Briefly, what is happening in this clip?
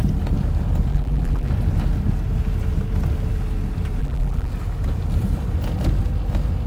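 Inside a moving car on an unpaved gravel road: a steady low rumble of engine and tyres, with a few short knocks.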